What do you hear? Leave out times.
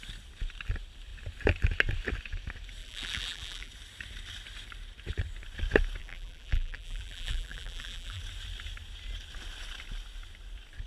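Skis sliding and scraping over packed piste snow, a steady hiss, with wind buffeting the microphone.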